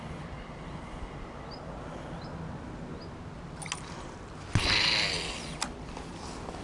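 A cast with a fishing rod and reel: a click, then a sharp knock about four and a half seconds in, followed by about a second of line hissing off the spool as it slows and fades, ended by a click as the reel is engaged.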